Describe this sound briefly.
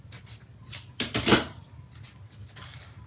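Sanding block rubbed along the edge of a paper-covered metal cloud to take off the overhanging paper.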